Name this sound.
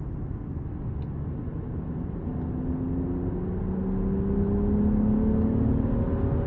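car engine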